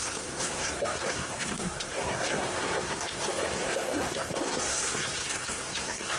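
Close-up eating sounds: lip smacking, sucking and chewing on pieces of cooked snake meat held by hand, a quick series of short wet clicks and smacks. Shallow stream water trickles under it.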